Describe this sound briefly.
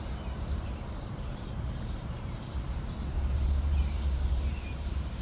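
Outdoor garden ambience.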